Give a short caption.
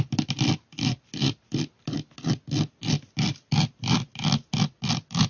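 Fingers scratching and tapping quickly over the bumpy resin drills of a finished diamond painting.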